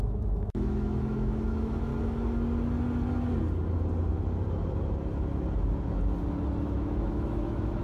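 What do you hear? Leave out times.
Pickup truck engine and road noise heard inside the cab while driving: a steady loud low drone with an engine note.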